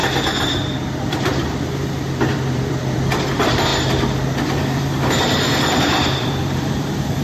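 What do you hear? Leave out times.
Heavy diesel quarry machinery, a tipper truck and a tracked excavator, running continuously.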